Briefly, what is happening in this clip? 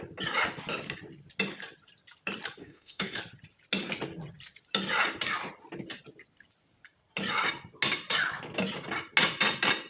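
Spiced potato and bean masala sizzling in a hot steel kadhai.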